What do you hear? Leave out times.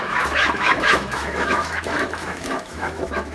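A metal spoon scraping and clicking against a plastic mixing bowl as pumpkin batter is stirred, mixed with the crinkling of a paper pouch of cookie mix being opened.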